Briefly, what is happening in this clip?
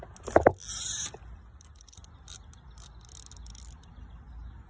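Fishing reel drag clicking rapidly as a carp pulls line off the feeder rod.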